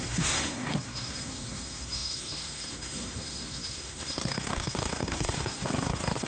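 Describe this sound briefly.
EZ Laser GL510 laser cutting machine running as it cuts sheet metal: a steady hum with a thin high whine, broken by repeated short bursts of loud hissing.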